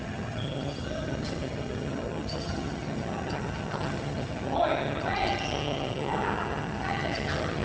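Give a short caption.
Voices chattering and echoing in a large gym hall, with scattered sharp metallic clicks and pings: steel longsword blades striking during a sparring bout.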